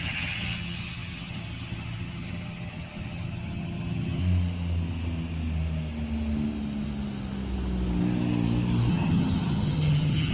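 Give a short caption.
Cars driving past on a rain-wet road: engine hum that rises and falls as each one passes, with tyre hiss on the wet asphalt.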